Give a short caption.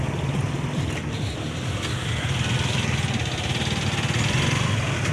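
Motorcycle engine of a tricycle running steadily as it rides, heard from inside the sidecar.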